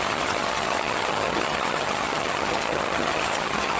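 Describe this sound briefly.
A steady, even hiss without pauses or distinct strokes.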